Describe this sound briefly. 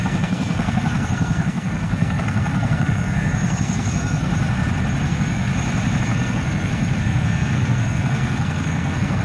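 CH-47 Chinook tandem-rotor helicopters running on the ground: a steady, loud, fast low rotor beat with a high, even turbine whine over it.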